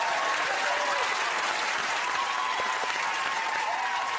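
Large studio audience applauding, with voices calling out above the clapping.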